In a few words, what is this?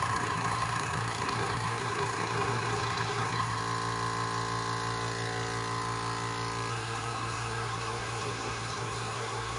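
air compressor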